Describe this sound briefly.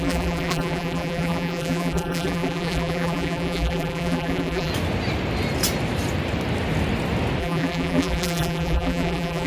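Steady low rumbling noise of wind on the microphone on an open beach.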